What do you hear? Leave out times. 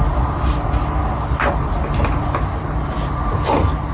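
A few faint clicks and taps as the front wheel and axle are fitted into the dirt bike's forks by hand, over a faint steady high-pitched tone.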